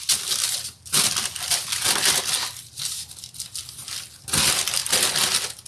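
Clear plastic sticker sheet crinkling as a sticker is peeled from its backing, in a few rustling bursts, the loudest near the end.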